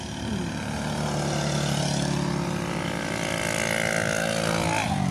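Engine of a road vehicle passing by: a steady drone grows louder, then its pitch drops as it goes past about four and a half seconds in.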